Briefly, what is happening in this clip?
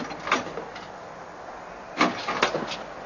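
Payphone handset hung up on its cradle, a quick clatter of clicks and knocks.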